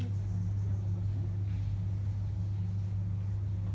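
A steady low hum, even in level throughout, with no speech over it.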